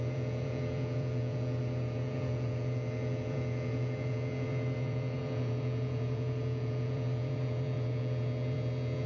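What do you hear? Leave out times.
Rolls-Royce BR715 turbofan of a Boeing 717-200, heard inside the cabin from a seat beside the rear-mounted engine during the climb. It gives a steady, loud drone laced with many steady tones, the fan's buzzsaw noise at high thrust.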